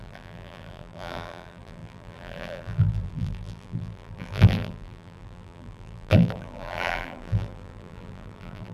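Doorway pull-up bar knocking against the door frame as someone does pull-ups: several dull thumps, with hard breathing between them.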